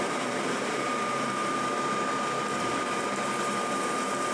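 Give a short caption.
Vintage Kirby 561 upright vacuum cleaner switched on.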